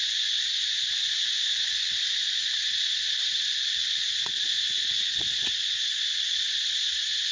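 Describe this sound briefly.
Steady, continuous high-pitched drone of an insect chorus, unchanging throughout, with a few faint rustles underneath.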